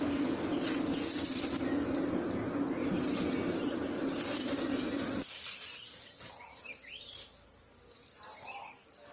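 Honeybee colony buzzing steadily at an opened hive, with a couple of louder rustles. About halfway through it cuts off suddenly, leaving quiet with faint chirps.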